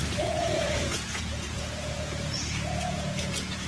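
A bird calling: a series of short, low, even notes, about one a second.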